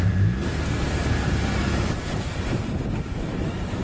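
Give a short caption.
A low, steady engine drone with wind on the microphone.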